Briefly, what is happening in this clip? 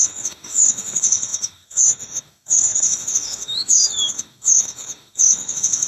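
Cuckoo chick begging.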